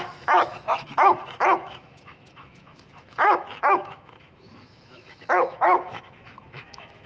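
Dog barking: a quick run of six barks, then a pair about three seconds in and another pair about five seconds in, the barks coming from an excited white Gultair (Bully Kutta-type) dog on a leash.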